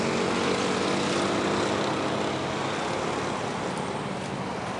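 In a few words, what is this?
jet engine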